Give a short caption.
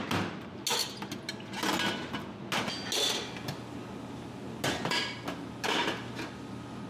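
Hard clacks and knocks of black drum-shaped baking moulds being opened and handled on a stainless steel counter to release the baked drum buns.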